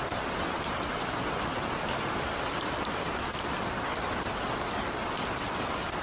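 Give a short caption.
Steady rain falling, with many individual drops ticking sharply on a surface.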